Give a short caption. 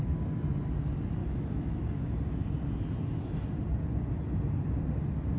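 Steady low rumble of a boat engine, with wind buffeting the microphone.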